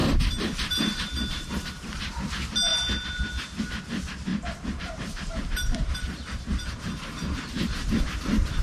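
A sheep chewing right at the microphone: soft, quick crunching clicks, about three or four a second.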